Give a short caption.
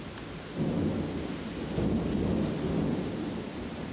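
Thunder rumbling over steady rain.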